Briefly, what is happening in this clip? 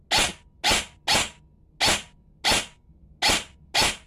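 AR-15 airsoft electric gun (AEG) with upgraded aluminium internals and an M120 spring, fired in eleven single shots with uneven gaps, each a sharp snap of the gearbox cycling.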